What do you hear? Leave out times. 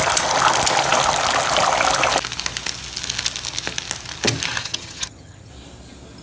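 Beaten eggs hitting a hot oiled pan.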